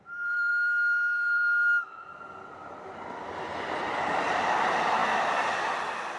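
A single steady horn note sounds for about a second and a half near the start. Then a yellow-and-red Karlsruhe Stadtbahn tram-train approaches and passes on electrified track, its wheel and running noise swelling to a peak and fading away.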